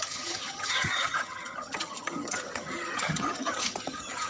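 Chickens clucking faintly, with several sharp clicks scattered through.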